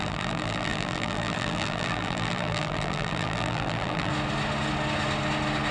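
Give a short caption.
New Holland FR 9090 self-propelled forage harvester chopping standing maize: a steady machine drone with a few held low tones, growing steadily louder as it comes closer.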